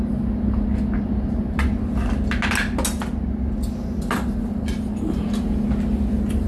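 Clicks and clinks of hard plastic washer parts and a metal screwdriver being handled, with a quick cluster of them a little under three seconds in, over a steady low hum.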